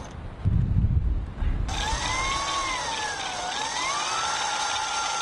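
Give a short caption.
Brushless electric motor of a 3D-printed RC ice vehicle whining, its pitch rising and falling with the throttle as the chain-driven big rear wheel spins on wet ice without traction.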